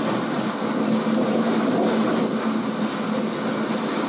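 Drum carder turning as wool is carded onto its drum: a steady mechanical running noise with a low hum under it.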